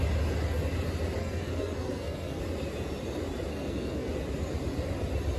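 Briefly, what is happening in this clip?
Amtrak passenger train of Superliner bi-level cars rolling past at speed.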